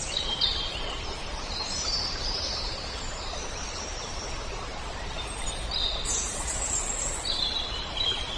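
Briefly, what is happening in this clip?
Nature-sound ambience: songbirds chirping and singing in several spells of quick high notes over a steady, even outdoor hiss.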